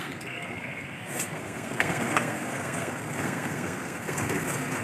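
Wings of a flock of domestic pigeons flapping as the birds come down to land. The flutter swells from about two seconds in, with a few sharp wing claps.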